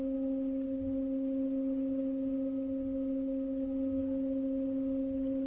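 A steady, unwavering low hum-like tone with a fainter overtone, holding one pitch throughout.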